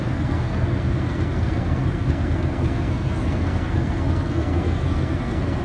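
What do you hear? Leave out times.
A steady low rumble, like heavy machinery running, with an even noisy hiss over it.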